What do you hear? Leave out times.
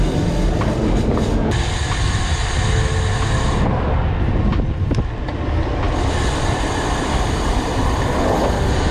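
Steady wind rush and road noise on a handlebar-mounted camera as a road bike rides through town traffic, with car and truck engines close by.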